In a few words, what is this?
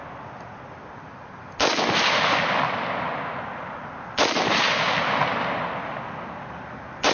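rifle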